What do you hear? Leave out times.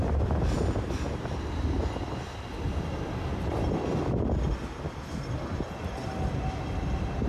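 Hong Kong double-decker electric tram running on its street rails: a steady rumble of wheels on track, with irregular knocks and clatter now and then.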